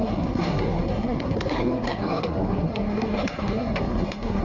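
Metal spoon and cutlery clinking against plates several times, short sharp clicks scattered through, over the steady low background noise of a restaurant dining room.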